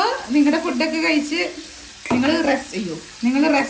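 Marinated chicken pieces sizzling as they fry in oil in a pan, under a high-pitched voice in short phrases. A sharp click sounds about halfway through and again near the end.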